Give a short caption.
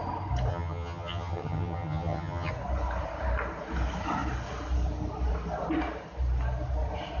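Close-up eating sounds: instant fried noodles being slurped and chewed, with scattered sharp clicks and clinks from the plate and utensils.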